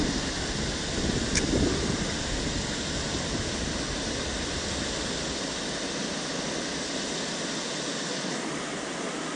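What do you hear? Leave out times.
Steady rushing of a rocky river's flowing water.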